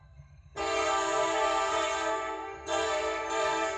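A CSX diesel locomotive's multi-chime air horn blowing for a grade crossing. A long blast of about two seconds starts about a second in, then comes a short blast and another blast near the end, fitting the long-long-short-long crossing signal. A low rumble from the train runs underneath.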